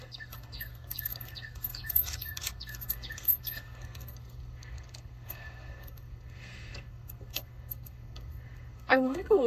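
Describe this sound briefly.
Steel swing chains clinking and jangling as they are handled.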